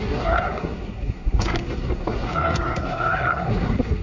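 Mountain bike descending a wet, muddy dirt trail: steady wind and tyre rumble with sharp rattles and knocks from the bike over bumps. Twice, briefly about half a second in and longer around three seconds in, a squealing tone from the hydraulic disc brakes, typical of wet, muddy brakes.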